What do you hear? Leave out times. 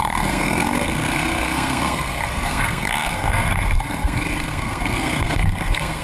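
Off-road dirt bike engine revving up and down as it rides a rough, narrow trail, with occasional sharp knocks from the bumpy ground.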